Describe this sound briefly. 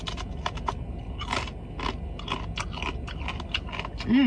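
Close-up crunching and chewing of a crispy taco: a run of sharp, crackly crunches from the fried shell as it is bitten and chewed.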